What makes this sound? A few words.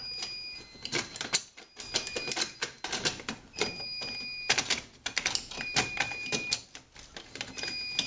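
fire alarm panel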